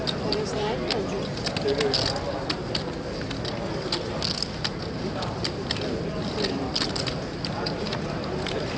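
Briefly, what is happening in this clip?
Poker chips clicking and clacking irregularly as players handle and shuffle them at the table, over a steady murmur of background voices.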